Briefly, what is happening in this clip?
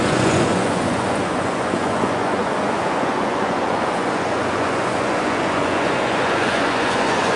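Tokyu electric commuter train running by close on the depot tracks, a continuous rail rumble with a faint steady motor hum.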